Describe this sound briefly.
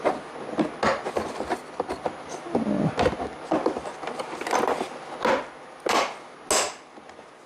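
Hard plastic clicks and knocks as the brush guard is handled and fitted back onto the underside of an upright vacuum cleaner.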